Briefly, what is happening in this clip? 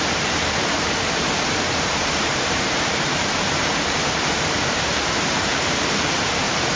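Heavy rain falling steadily, a dense even hiss that does not let up.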